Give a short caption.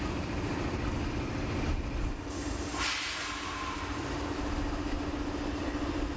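GE AC4400CW and ES44AC diesel locomotives idling after an engine restart: a steady engine rumble with a constant hum.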